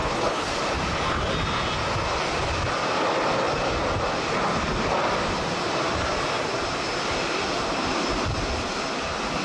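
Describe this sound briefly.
Jet engines of a Japan Airlines Boeing 737-800, CFM56 turbofans at takeoff thrust.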